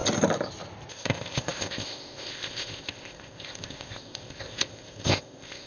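Light metallic clicks and scraping from handling at an Opel Zafira B's jammed bonnet latch, with two sharper clicks near the end.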